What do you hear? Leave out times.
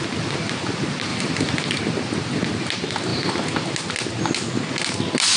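Wood fire crackling and popping irregularly in an open fire basket, with a few louder scuffs and knocks among the pops.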